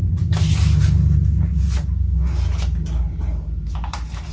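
Paper pages and cardstock of a handmade journal rustling as they are handled and turned, in a series of short brushing sweeps over a steady low hum.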